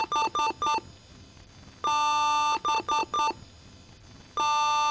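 A PC BIOS power-on self-test beep code, run through a pitch-layered 'G Major' effect so that each beep sounds as a harsh, chord-like tone. It goes one long beep followed by three quick short beeps, and the pattern repeats about every two and a half seconds over a steady hiss.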